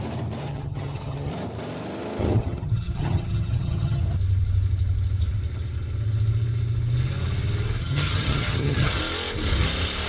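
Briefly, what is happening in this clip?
Mud truck engine revving up and down as the truck churns through a mud pit.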